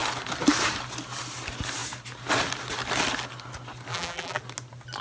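Packing wrap crinkling and tearing in irregular bursts as an energy drink can is unwrapped by hand.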